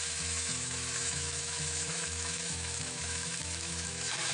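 Raw, seasoned chicken breast sizzling steadily in hot olive oil in a stainless-steel skillet over medium-high heat. The sizzle flares briefly louder about four seconds in.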